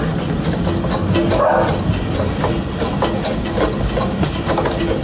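Light, irregular clicks and taps of small metal pipe fittings being handled and fitted under a miniature steam locomotive's footplate, with a brief rub about one and a half seconds in.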